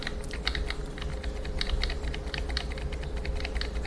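Computer keyboard keys tapped in a quick, irregular run of faint clicks, about five a second, over a faint steady hum.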